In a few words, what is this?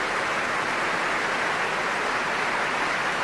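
applause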